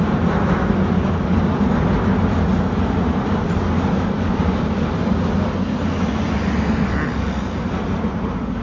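Steady, loud rumble of a passing vehicle, easing slightly near the end.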